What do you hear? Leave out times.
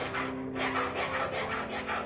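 Small hand file rasping back and forth across a 14k gold ring braced on a wooden bench pin, quick steady strokes shaping the band.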